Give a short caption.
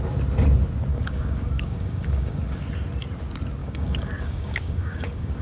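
People chewing and biting into egg kulfi held on sticks, with many short wet mouth clicks and smacks, over a steady low rumble.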